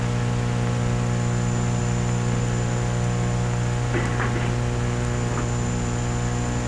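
Steady electrical mains hum on the recording, with a thin high-pitched whine above it. A few faint clicks come about three and a half to four and a half seconds in.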